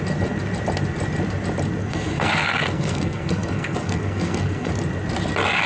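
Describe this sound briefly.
Stone wet grinder running with a steady motor hum, while ground biri paste is scooped out of the turning drum.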